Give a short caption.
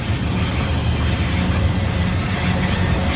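Freight train rolling past with a steady low rumble.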